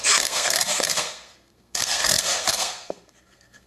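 Cordless impact driver driving screws, its rapid hammering rattle in two bursts of about a second and a half each with a brief pause between.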